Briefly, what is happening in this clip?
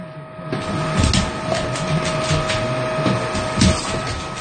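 Bullmastiff barking at a running vacuum cleaner: five deep single barks spaced out, over the vacuum's steady hum and hiss.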